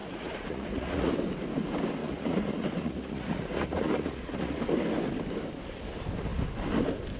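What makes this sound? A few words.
skiing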